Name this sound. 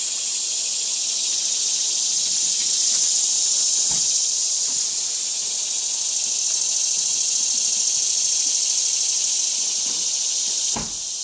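insects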